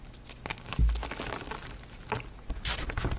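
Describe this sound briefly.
Chunks of BSN gym chalk coated in dried yellow cornstarch paste being crushed and crumbled by hand.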